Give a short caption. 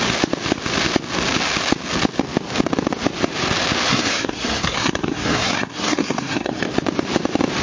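Fireworks going off.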